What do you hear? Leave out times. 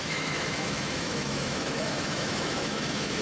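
CNC router spindle running.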